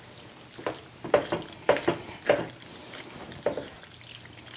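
Spatula stirring cooked pasta and chicken through a thick cheese sauce in a skillet: soft wet squishing and scraping strokes at an uneven pace, stopping about three and a half seconds in.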